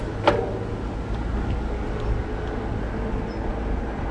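Riding noise from a bicycle on a trail heard on a helmet- or bike-mounted action camera: a steady low rumble of wind on the microphone and rolling tyres, with a couple of sharp clicks just after the start.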